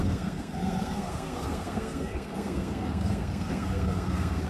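Harley-Davidson Road Glide's V-twin engine running at low revs while the motorcycle is ridden slowly through a tight cone course, the engine note swelling a little near the end.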